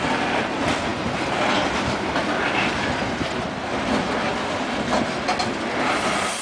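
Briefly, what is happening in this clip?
Freight cars rolling past close by: a steady rumble of steel wheels on the rails with repeated clanks and clatter as the wheels cross the rail joints.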